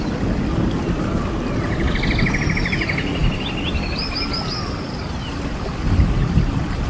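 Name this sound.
animal calls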